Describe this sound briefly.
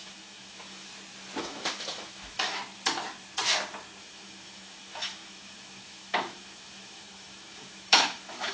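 A spoon scraping and tapping against a pan as rice is stirred and reheated on the stove top, to keep it from sticking to the bottom. It comes as a string of short scrapes and clinks.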